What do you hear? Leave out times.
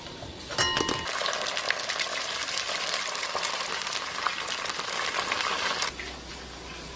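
Vegetable slices frying in oil in a small cast-iron pan, sizzling in stretches, with a spatula stirring and scraping the pan.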